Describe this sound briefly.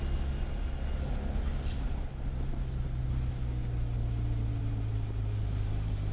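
Motorcycle riding at a steady speed.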